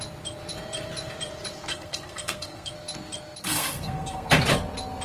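Interior of a JR Kyushu 103 series 1500 subseries electric train standing still: a steady electrical hum with regular ticking at about four a second. Near the end come a short hiss and then a loud thump.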